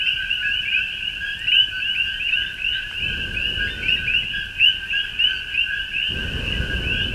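Dense night chorus of frogs, many short chirping calls overlapping every second. Twice, for a second or so, a low rustling as the campfire is tended.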